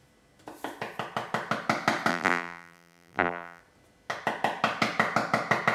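Salt grinder being twisted by hand over a glass of vinaigrette: two runs of quick ratcheting clicks, about nine a second, with a brief noise in the pause between them.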